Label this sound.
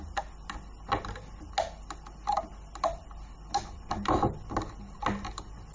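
loom hook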